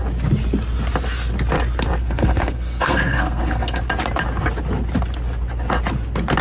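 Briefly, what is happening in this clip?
Irregular light clicks, taps and rustling of a Tesla Model 3's plastic side trim panel being handled, its legs slotted into the carpet and pressed back into place, with a few sharper snaps among them.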